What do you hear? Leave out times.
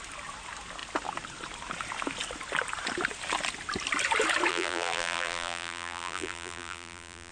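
Sea ice of sludge and pancake ice lapping the shore.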